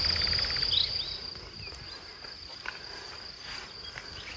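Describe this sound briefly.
Steady high-pitched insect drone in summer woodland.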